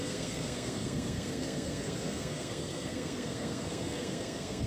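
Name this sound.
freight train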